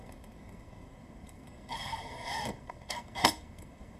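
Cordless impact driver driving screws back into an alternator case: one run of under a second about two seconds in, then two quick trigger pulls, the last the loudest.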